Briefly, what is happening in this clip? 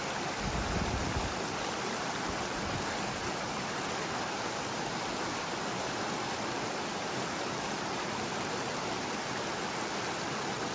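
Mountain river running steadily, a continuous even rush of water.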